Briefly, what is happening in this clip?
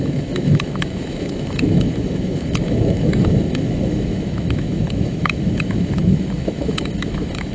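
Thunder rumbling low during a thunderstorm, with rain and sharp raindrop ticks.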